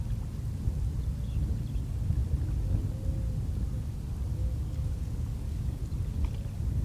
Praia do Barril, Portugal - Praia do Barril beach
Praia do Barril is a long beach island. This recording was made on the side facing land, there are no waves and as a result it's quieter than the other side. You can hear birds and small fish splashing in the water near the shore. As it is also close to Faro airport you can hear an airplane at the beginning and end of the recording.
Recorder - Zoom H4N. Microphones - pair of Uši Pro by LOM